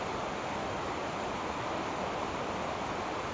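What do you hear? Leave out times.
Steady rush of a waterfall and the stream below it pouring over rocks.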